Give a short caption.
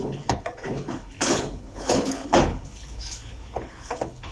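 Irregular clicks and knocks of plastic and metal parts being handled inside an opened Epson LQ-310 dot matrix printer, with voices talking in the background.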